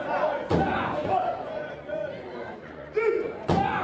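Two sharp impacts from pro wrestlers grappling in the ring corner, about three seconds apart, over spectators talking and calling out.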